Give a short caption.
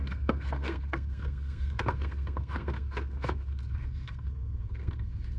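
Plastic knocks, clicks and scrapes as the BMW 330Ci's fan shroud and cooling fan are worked down into place in the engine bay: a quick irregular run of separate clacks, over a steady low rumble.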